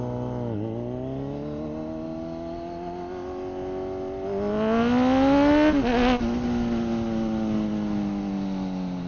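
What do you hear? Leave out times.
Motorcycle engine accelerating under way.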